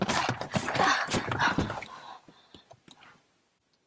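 Loud rustling and scuffing with scattered knocks, fading out about three and a half seconds in and then cutting to silence.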